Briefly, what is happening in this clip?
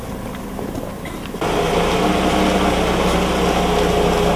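Pickup truck engine running at low speed, a steady low hum.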